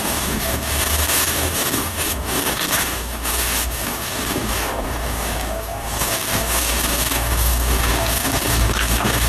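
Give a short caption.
Nylon rucksack being handled and packed: fabric rustling, with scattered clicks and knocks from straps and buckles.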